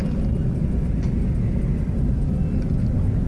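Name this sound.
engine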